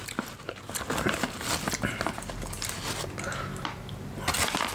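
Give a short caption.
Crackling of a plastic turkey jerky bag being handled close to the microphone.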